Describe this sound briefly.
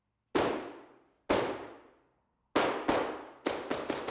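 Sharp percussive hits, each with a long echoing decay.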